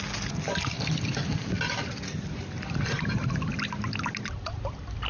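Water pouring and trickling, with bubbly gurgles over a steady low rumble that stops near the end.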